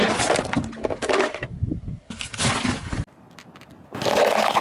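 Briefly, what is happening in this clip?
A car tyre rolling onto a rectangular metal oil tin, crumpling it in two short bursts of crackling. After a cut.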